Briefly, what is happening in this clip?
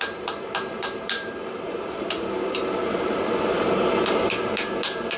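Hand hammer forging a red-hot wrought iron block on an anvil.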